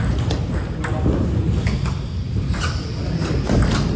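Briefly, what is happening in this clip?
Table tennis rally: the ball clicking sharply off the paddles and the table in quick succession.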